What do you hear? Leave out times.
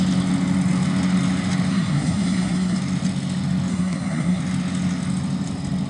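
Tractor diesel engines running steadily while pulling grass mowers through a field.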